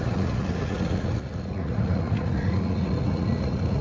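Drill press motor running steadily with a low hum while a small bit drills a post hole into a rosewood bridge blank.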